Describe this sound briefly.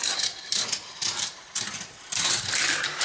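Marbles rolling and clattering through a GraviTrax plastic marble run.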